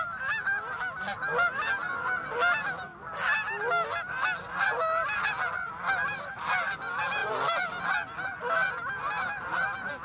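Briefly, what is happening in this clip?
Canada geese honking.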